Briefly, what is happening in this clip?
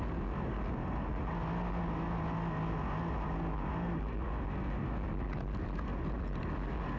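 USAC sprint car's V8 engine heard from on board while lapping a dirt oval.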